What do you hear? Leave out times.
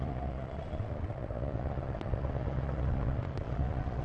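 Harley-Davidson Electra Glide Ultra Limited trike's V-twin engine running steadily at low speed, a low even drone, with a few light ticks.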